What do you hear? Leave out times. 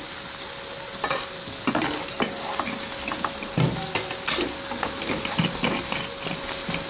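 Green beans sizzling in a frying pan while a wooden spatula stirs them, knocking and scraping against the pan, with a faint steady hum underneath.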